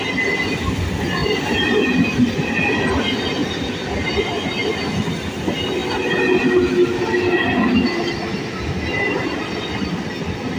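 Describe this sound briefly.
An ICF-built EMU electric local train passing close by at speed.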